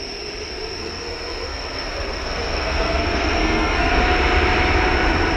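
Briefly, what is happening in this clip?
Boeing 777-300ER's GE90-115B turbofan engines running with a steady whine.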